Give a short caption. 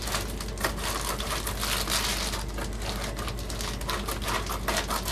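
Sheet of Reflectix foil-faced bubble insulation crinkling as it is handled and pressed into a window frame, a dense, irregular run of small crackles.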